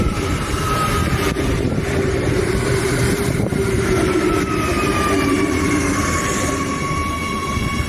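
Adelaide Metro 4000-class electric railcar moving past close by, its traction motors whining in a tone that slides down in pitch and then holds steady over the rumble of its wheels. Heavy wind buffeting on the microphone adds to the low rumble. The sound drops in level shortly before the end.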